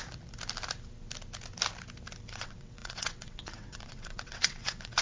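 Plastic 3x3 Rubik's Cube being turned by hand through a move sequence, its faces clicking and clacking irregularly as the layers are twisted one after another.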